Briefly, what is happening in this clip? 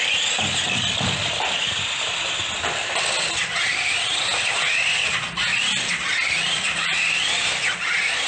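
Electric drive motors and gearboxes of a 1:16 four-wheel-drive twin-sided stunt RC car whining in short bursts as it is driven, the pitch rising and falling with each burst.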